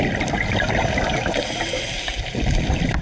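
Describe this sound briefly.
Underwater sound on a diving camera: a continuous muffled rush of water with scuba regulator exhaust bubbles bubbling up in bursts.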